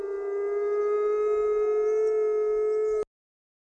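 Several gray wolves howling together in long, held notes at different pitches. The chorus cuts off suddenly about three seconds in.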